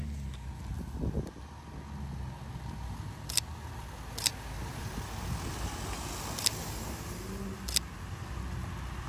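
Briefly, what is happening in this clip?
Cars pulling away one after another, engines rising in pitch as they accelerate.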